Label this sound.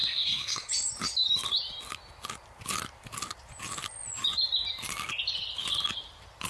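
rabbit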